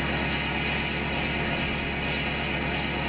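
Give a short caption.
2012 LML Duramax 6.6-litre V8 turbodiesel idling steadily through an unmuffled 5-inch straight pipe with an 8-inch axle-dump tip, in its warm-up after a cold start.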